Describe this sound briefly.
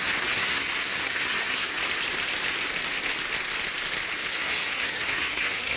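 A large crowd applauding, many hands clapping at once.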